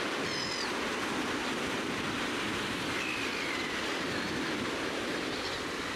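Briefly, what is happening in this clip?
Baltic Sea surf washing steadily on the beach, with short bird chirps and brief sliding calls scattered throughout.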